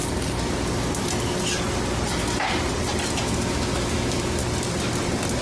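Food sizzling on a flat-top griddle over a steady low hum, with light clicks from utensils. A single sharp metal clink, the loudest sound, comes about two and a half seconds in.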